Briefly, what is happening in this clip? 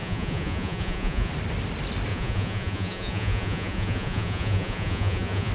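A steady, even hiss, with a faint thin high whistle that comes and goes.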